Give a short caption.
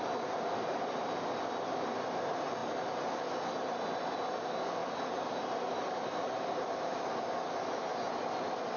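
Industrial bandsaw with a 5-horsepower blade motor cutting dry through a forged aluminum part, trimming off the forging flash: a loud, steady running noise of the blade in the cut, with a high steady tone held throughout.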